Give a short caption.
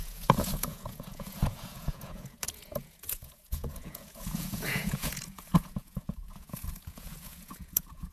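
Handling noise from a camera being picked up, carried and repositioned through dry oak brush: rustling, with irregular knocks and clicks against the microphone and the brushing of dry branches.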